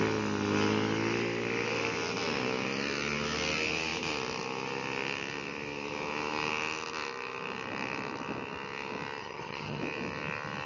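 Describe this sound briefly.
Small motorcycle engines revving hard, their note rising in pitch several times as they accelerate through the gears.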